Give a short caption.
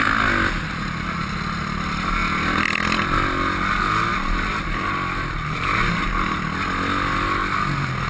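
Honda CRF450R's single-cylinder four-stroke engine revving up and down as the dirt bike is ridden hard around the track, heard from the rider's helmet.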